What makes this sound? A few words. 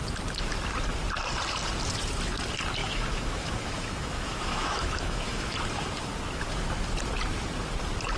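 paddle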